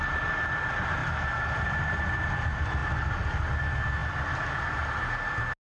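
HO-scale model train running, heard from a camera riding on the train: a steady rumble with a steady high whine over it. It cuts off abruptly near the end.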